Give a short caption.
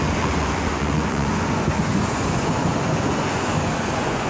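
Steady road traffic noise: a continuous wash of passing cars.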